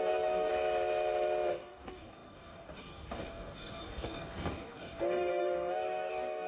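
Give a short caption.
Steam locomotive whistle blowing two long blasts.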